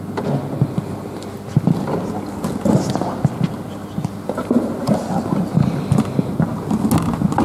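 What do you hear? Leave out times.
Scattered light footsteps and knocks on a wooden sports-hall floor, irregular and echoing.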